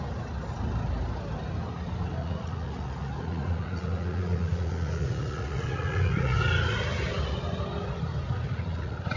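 City street traffic: vehicle engines running with a steady low hum, cutting in suddenly just after the start and swelling a little about six and a half seconds in.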